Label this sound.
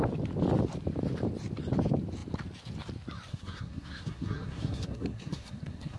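horse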